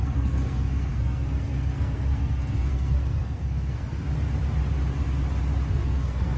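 Small tourist road train running, heard from aboard as a steady low engine and road rumble.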